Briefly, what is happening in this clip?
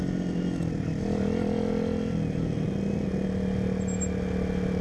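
Motorcycle engine running as the bike is ridden, the revs rising and falling again and again as it accelerates and shifts gear.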